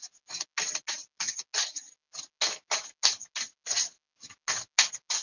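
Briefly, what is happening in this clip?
A deck of cards shuffled by hand, overhand.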